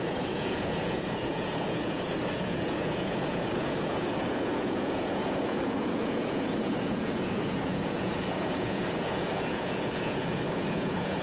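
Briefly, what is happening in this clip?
Freight train rolling past at speed, a loud steady noise of wheels running on the rails.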